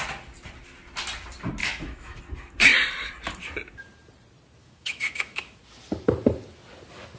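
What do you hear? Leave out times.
A puppy's noises among a string of short knocks and scuffles.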